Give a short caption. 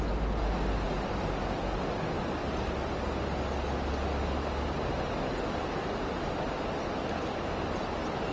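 Steady rush of a fast river running over a rocky bed, an even hiss with no let-up.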